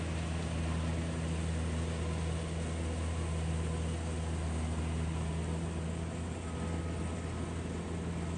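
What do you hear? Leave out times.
Kubota crawler combine harvester running steadily while cutting and threshing rice: a constant low engine hum over a wash of machinery noise.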